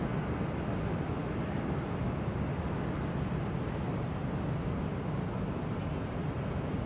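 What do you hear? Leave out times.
Steady, even roar of jet aircraft engines running at an airport, with no separate events.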